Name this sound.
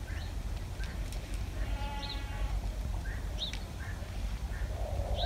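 dove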